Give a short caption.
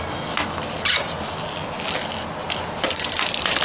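Sharp clicks and knocks from a plastic stacking-ring toy being handled.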